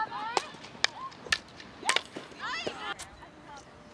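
Field hockey sticks cracking against hard plastic balls in shooting practice: about six sharp, separate cracks spread over the few seconds, with players' voices faint in the background.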